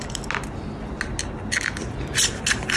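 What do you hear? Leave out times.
Small screwdriver backing out the screws of the metal interface-slot cover plate on an IPU pump driver.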